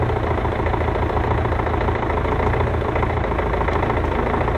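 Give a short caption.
MTZ tractor's four-cylinder diesel engine running as it tows a car out of a ditch on an icy road. The sound carries on steadily.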